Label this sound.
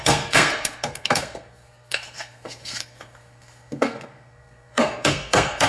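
hammer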